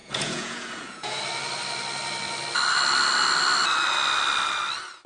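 Electric drill boring into a kukri knife's handle, its motor whine steady but stepping to a new pitch a few times, then rising briefly before it stops near the end.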